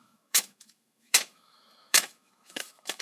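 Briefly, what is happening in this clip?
A very sharp, full-flat-ground N690 steel knife slicing through paper, a crisp snick with each cut, about twenty cuts in uneven succession. The clean, easy cuts are the sign of an extremely keen edge.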